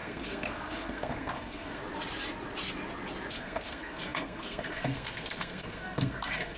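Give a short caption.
A small kitchen knife cutting a peeled potato into cubes over a ceramic plate, the blade clicking against the plate at irregular moments.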